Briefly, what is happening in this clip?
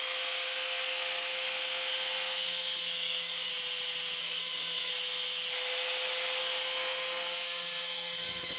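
A 4-inch angle grinder running with a steady whine as its wheel grinds along the cutting edge of a steel lawn mower blade, sharpening it. The grinding hiss shifts a little now and then as the wheel moves along the metal.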